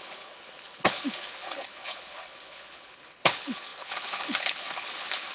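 Two sharp chopping strikes against a banana plant's trunk, about two and a half seconds apart, with leaves rustling faintly between them.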